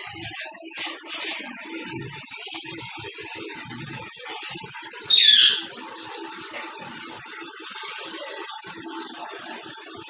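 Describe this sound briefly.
Water poured into a steel pot of simmering moong dal khichuri.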